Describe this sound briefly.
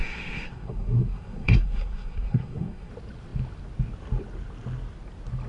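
River water rushing and lapping against a kayak's hull and a camera mounted just above the surface as the boat drifts through riffles, a constant low rumbling wash.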